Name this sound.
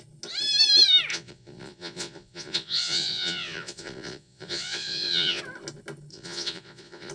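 kitten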